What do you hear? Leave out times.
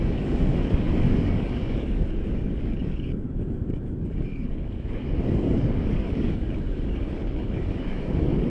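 Airflow from a tandem paraglider in flight buffeting the action camera's microphone.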